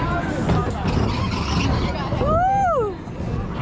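Viper wooden roller coaster train rumbling along its wooden track, a steady heavy rumble that eases a little after about three seconds. About two and a half seconds in, a single high call rises and falls over the rumble.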